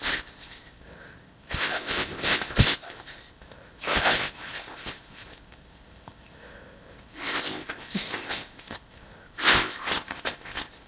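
A person in a sneezing fit set off by a heavy dose of air-freshener spray: about five bouts of sharp, breathy nasal bursts with quieter gaps between them, the loudest about four seconds in and near the end.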